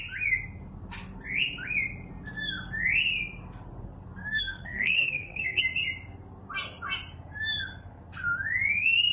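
Caged songbird singing a varied string of clear whistled notes, many sliding up or down, with a few short sharp clicks among them. Near the end comes one long rising whistle.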